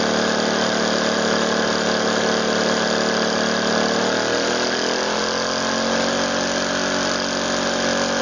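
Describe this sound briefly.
Small homemade three-cylinder radial engine running fast on compressed air, a steady mechanical buzz over a hiss of air.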